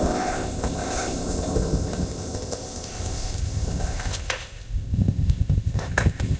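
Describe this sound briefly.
Skateboard ollie on asphalt: a sharp pop of the tail, a brief gap while the board is in the air.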